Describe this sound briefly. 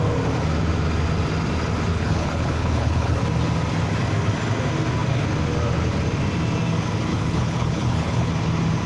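Small petrol engine running steadily, driving a double-paddle flour dough mixer through a gearbox and chain drive.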